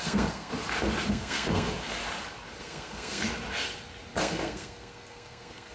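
A run of irregular knocks and clunks, loudest about one and a half seconds in and again about four seconds in, followed by a faint steady hum.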